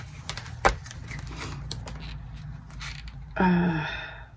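Paper rustling and light clicks as the sheets of a spiral-bound word-sticker pad are flipped and lifted, with one sharper tap just under a second in. A short murmur from her voice comes near the end.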